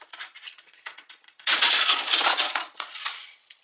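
Plastic screen bezel of an Acer laptop being pulled off the display lid. Scattered small clicks as its snap-fit latches let go, then a loud crackling of flexing, unsnapping plastic lasting about a second, a little before halfway through, and a few last clicks.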